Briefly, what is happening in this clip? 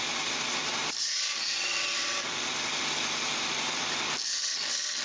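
Bench belt sander running steadily, its abrasive belt grinding a knife handle's wooden scales and steel tang in a continuous sanding noise that eases off briefly a few times as the piece is lifted off the belt.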